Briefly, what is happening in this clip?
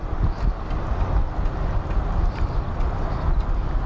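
Wind buffeting the microphone of a handlebar-mounted action camera on a moving bicycle, a loud, uneven rumble, with road traffic alongside.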